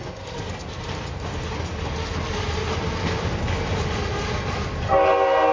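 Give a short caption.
Freight cars rolling by on jointed rail while the diesel locomotive ahead sounds its horn in the grade-crossing pattern: long, long, short, long.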